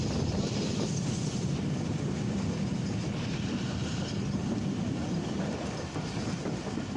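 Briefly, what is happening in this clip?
Passenger train running along the track, heard from aboard a coach: the steady, loud noise of the wheels on the rails.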